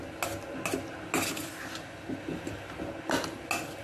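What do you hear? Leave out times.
Metal spoon scraping and clinking against a stainless steel bowl, stirring chopped chocolate as it melts over hot water.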